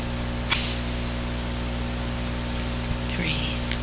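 A single sharp click about a second in, over a low steady hum, with a faint breath and a small tick near the end.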